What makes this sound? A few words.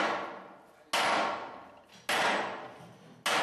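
sledgehammer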